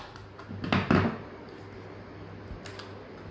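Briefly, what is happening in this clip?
Plastic casing of a Dell laptop battery pack being pried open along its seam with a thin tool: scattered clicks and snaps.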